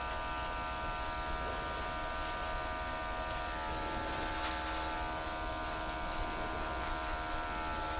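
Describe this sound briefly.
Small battery-operated airbrush running steadily, its little motor buzzing with a high hiss of air as it blows wet white acrylic paint across a canvas.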